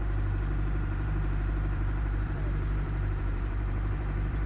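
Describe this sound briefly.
Boat engine running steadily, an even low hum that holds one pitch throughout.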